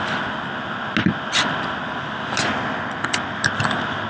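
Dry-erase marker on a whiteboard: a few sharp taps and scratchy strokes as letters are written. The loudest tap comes a little over a second in, and lighter ticks follow near the end.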